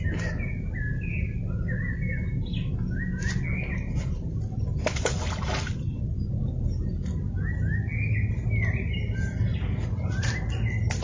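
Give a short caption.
A songbird sings in repeated phrases of short chirping notes over a steady low outdoor background. A few brief sharp noises cut in.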